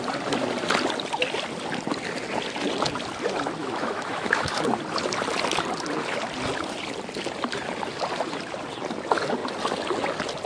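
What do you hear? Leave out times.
Kayak paddles dipping and splashing in river water, with water trickling and lapping against the inflatable hull.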